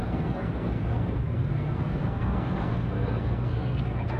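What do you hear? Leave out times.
A car engine idling steadily with a deep, even hum, under crowd chatter.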